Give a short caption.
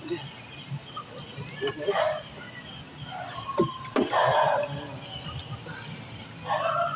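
Night insects, likely crickets, chirping in a steady high-pitched chorus.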